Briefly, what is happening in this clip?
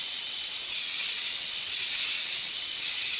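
Jobsite table saw running with a high whine and hiss. Its pitch sags briefly and recovers again and again as the blade takes load from slats being ripped.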